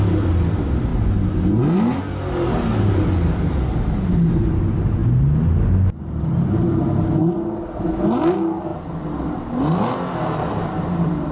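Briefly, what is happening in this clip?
Aston Martin Virage's 5.9-litre V12 idling and blipped several times, each rev rising sharply and falling back to idle.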